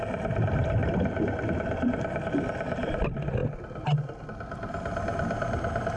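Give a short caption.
Steady drone of an engine running, heard underwater.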